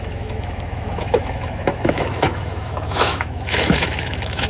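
Yard-sale items being handled on a table: a few short knocks and clacks, and a brief plastic-bag rustle a little past three seconds in as a zip-top bag of toy figures is picked up, over a steady low rumble.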